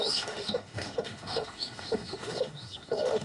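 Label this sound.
chicken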